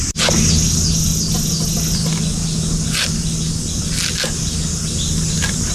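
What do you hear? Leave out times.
Outdoor ambience with insects droning steadily at a high pitch, under a low steady hum.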